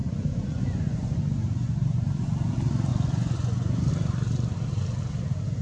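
Steady low drone of a running engine.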